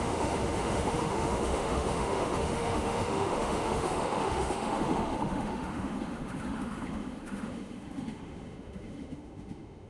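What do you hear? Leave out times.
CC 201 diesel-electric locomotive sounding a BB 306-type horn for its semboyan 35 signal: a short toot.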